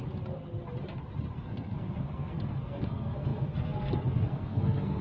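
Steady low rumble of a vehicle driving along a dirt road, from engine and road noise, with a faint whine above it.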